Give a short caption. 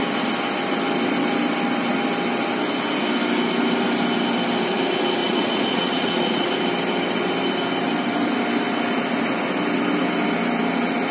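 A high-speed tissue-paper slitting machine running steadily, its rollers and fast-moving paper web making an even whooshing machine noise with a thin high whine.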